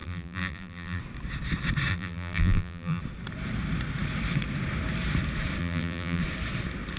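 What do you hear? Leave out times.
Skis hissing and swishing through deep powder snow in an irregular rhythm of turns.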